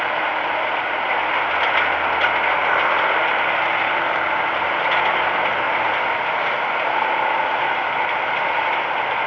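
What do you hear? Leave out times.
Steady riding noise from a motorcycle on the move: the bike's engine, tyre roar and wind on the camera's microphone. A truck's engine is running close ahead.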